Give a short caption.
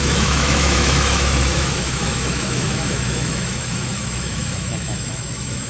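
A motor vehicle passing by.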